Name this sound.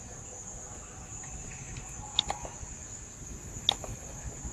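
keyboard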